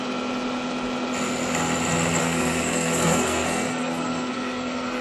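Manual milling machine spindle running with a 3/8-inch end mill, the cutter plunged down into the metal plate and drawn back out. The pitch of the steady whine shifts while the cutter is in the cut, from about a second in to about four seconds in.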